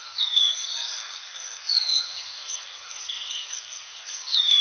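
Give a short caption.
Outdoor insect chorus: a fast, even, high-pitched pulsing trill with birds giving short, falling chirps again and again.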